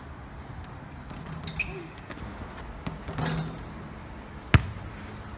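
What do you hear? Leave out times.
A basketball bouncing on an outdoor court.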